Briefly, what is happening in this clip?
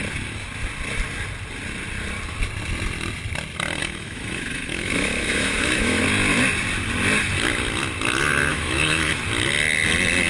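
KTM 450 EXC single-cylinder four-stroke enduro engine being ridden hard, the revs rising and falling through gear changes and throttle.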